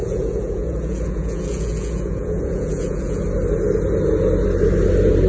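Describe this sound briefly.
A steady, low motor-like hum with scraping and rubbing noise close to the microphone.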